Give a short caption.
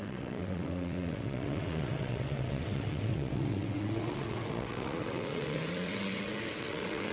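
Off-road 4x4 engines driving on a dirt track, the revs rising and falling again and again as they accelerate and ease off.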